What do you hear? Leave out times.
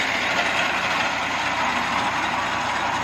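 Tractor engine running steadily as it drives a front-mounted reaper-windrower cutting standing wheat.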